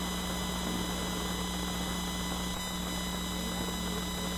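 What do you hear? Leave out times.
Steady electrical mains hum and hiss from the recording.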